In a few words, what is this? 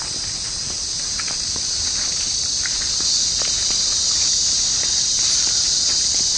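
insects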